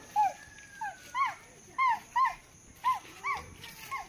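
A dog whimpering in short, high yelps that rise and fall, mostly in pairs about once a second.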